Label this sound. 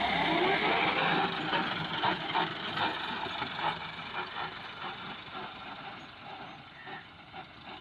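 tractor engine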